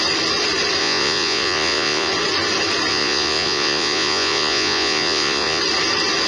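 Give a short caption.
Space Shuttle solid rocket booster burning during ascent, heard from a camera mounted on the booster itself: a loud, steady, dense rush of noise with a few steady tones running through it.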